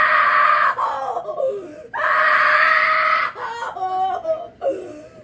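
A high-pitched voice screaming in three long, held shrieks, with shorter wavering cries in between.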